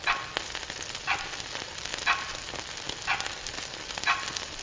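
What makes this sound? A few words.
frying pan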